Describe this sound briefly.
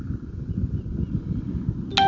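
Low rumble of wind and handling noise on a phone microphone outdoors.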